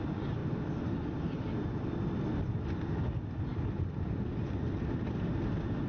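Steady loud rumble inside the cabin of a Boeing 757-232 landing, heard from a seat over the wing: the jet engines, air rushing past and the runway noise blend into one even roar.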